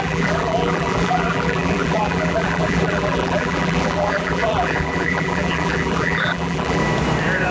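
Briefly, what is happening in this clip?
Steady rumble of fire apparatus engines running at a structure fire, with indistinct voices in the first part.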